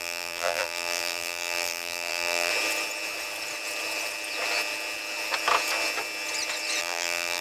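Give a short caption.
Steady high-pitched whine of a running machine.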